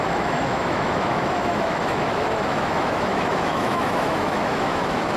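Tsunami surge pouring over a harbour seawall: a steady, heavy rushing of water, with faint distant voices now and then.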